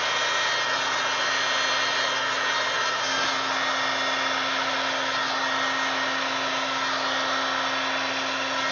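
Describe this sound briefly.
Heat gun on its lowest setting clicking on.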